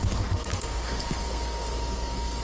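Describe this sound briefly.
Computer keyboard typing and mouse clicks.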